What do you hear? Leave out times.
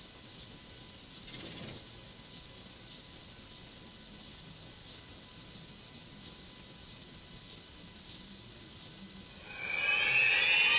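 Crickets trilling steadily in one high, unbroken note.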